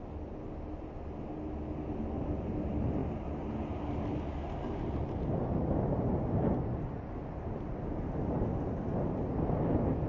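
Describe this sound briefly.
Gondola cabin running along its haul cable: a steady low rumble of ride noise heard from inside the cabin.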